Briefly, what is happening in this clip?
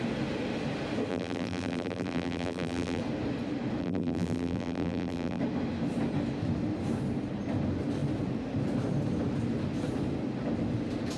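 Diesel railcar running steadily through a tunnel: a loud, dense, continuous rumble of wheels, rails and engine echoing off the tunnel walls, heard from the cab.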